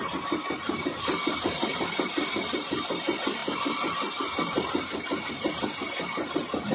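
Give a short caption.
Metal lathe running, a boring bar cutting inside the bore of a steel bevel pinion blank, with a steady, fast pulsing rhythm from the machine.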